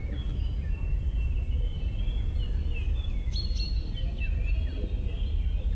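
Several birds calling with short chirps and whistles, mostly falling in pitch, with one brief held whistle a little past halfway, over a low steady rumble.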